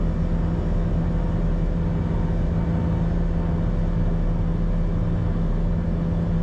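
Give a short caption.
Diesel engine of a farm machine running steadily as it drives, heard from inside the closed cab as a constant low hum.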